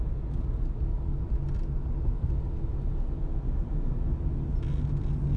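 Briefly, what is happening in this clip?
Steady engine and tyre-on-road rumble heard from inside a moving car's cabin, the engine note shifting slightly as the car drives on.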